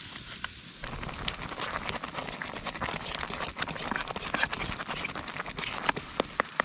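A metal spoon stirring and whipping freshly mixed instant mashed potatoes in a metal pan, with wet scraping and clicking, ending in a fast run of sharp clicks, about five a second, as the spoon knocks against the pan.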